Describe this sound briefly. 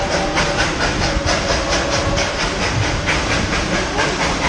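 Tweetsie Railroad's steam locomotive #190 working steadily as it pulls the train.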